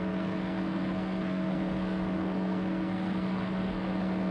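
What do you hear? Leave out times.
Powered parachute's engine and propeller running at a steady pitch, heard from the pilot's seat.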